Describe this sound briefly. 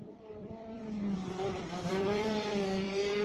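Go-kart engine driving past on the track.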